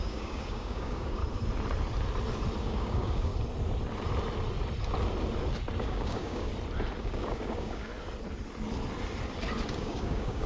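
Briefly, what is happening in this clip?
Wind noise rumbling on the microphone of a mountain bike ridden fast along a trail.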